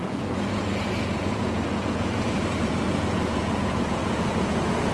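OO gauge model of the Kestrel diesel locomotive running on the layout with a train of coal wagons: a steady running hum of motor and wheels on track that grows slowly louder as it approaches.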